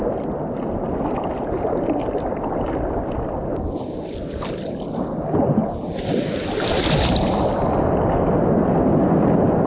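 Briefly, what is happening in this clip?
Ocean surf rushing and churning, with wind buffeting the microphone. Four louder hissing surges of spray come and go.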